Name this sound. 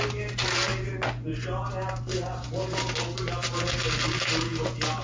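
food packet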